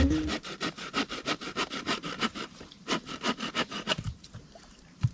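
Homemade bow saw, a bow-saw blade strung on a bent branch frame, cutting through a wooden branch in quick back-and-forth strokes, about four a second, which stop about four seconds in.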